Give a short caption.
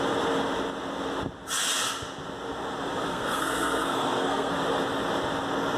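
São Paulo Metro L-series train standing at the platform with its onboard equipment running: a steady mechanical noise with a hum of a few steady tones.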